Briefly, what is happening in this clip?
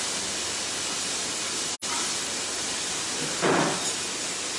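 Steady hiss of marinated paneer sizzling in a frying pan on the gas stove.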